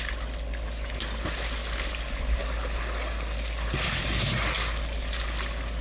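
Water splashing and sloshing as African elephants wade and drink in a muddy waterhole, with a few sharp splash clicks and a louder burst of splashing about four seconds in.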